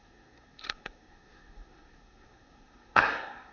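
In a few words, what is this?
rifle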